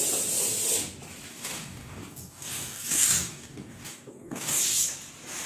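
Protective plastic film being peeled off the stainless-steel doors of a new LG double-door refrigerator: three separate hissing rips, each under a second long.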